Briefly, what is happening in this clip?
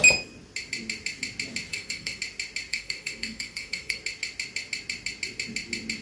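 Amplified ticking of a Seiko 6R15 automatic movement on a timegrapher's speaker.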